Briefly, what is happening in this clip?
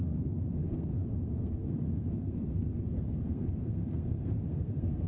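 Steady low roar of an Airbus A319's CFM56 turbofan engines and rushing air, heard inside the passenger cabin during the climb after takeoff, with a faint steady hum in it.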